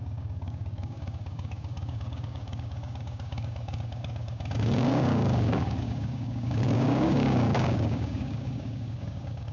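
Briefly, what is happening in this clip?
Harley-Davidson Twin Cam 88 V-twin idling steadily through Screamin' Eagle II exhaust.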